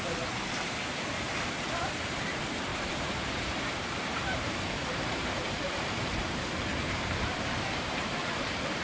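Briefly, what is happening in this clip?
Steady rush of a small waterfall spilling over rocks.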